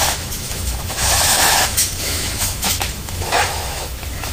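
Faux suede lace drawn through the punched stitching holes of a leather bag: faint scratchy rustles of the cord rubbing through the leather. The longest rustle comes about one and a half seconds in, followed by a few short ones.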